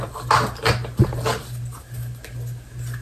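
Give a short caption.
Tarot cards being handled and shuffled by hand.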